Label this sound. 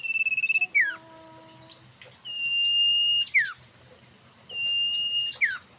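common iora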